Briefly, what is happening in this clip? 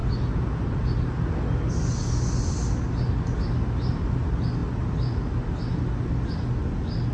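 Insect-like chirping.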